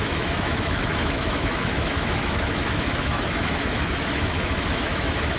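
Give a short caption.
A vehicle engine idling under a steady rushing noise.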